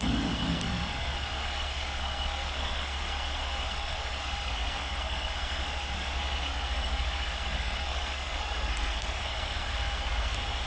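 Steady low hum, with a few faint computer mouse clicks near the end.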